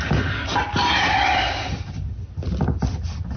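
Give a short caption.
Small clicks and rustling of stiff copper wire being handled and fitted into a WAGO 221 lever connector.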